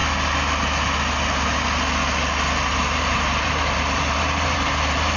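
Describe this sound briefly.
Hyundai logging truck's six-cylinder diesel engine running steadily at a low, even speed.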